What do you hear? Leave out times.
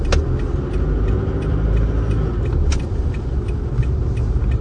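A car driving on a road.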